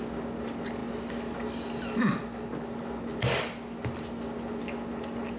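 Tableware being handled: a short sound falling in pitch about two seconds in, then a sharp knock of a utensil against a dish, over a steady low hum.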